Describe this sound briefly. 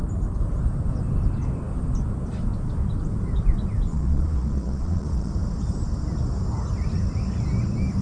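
Outdoor ambience.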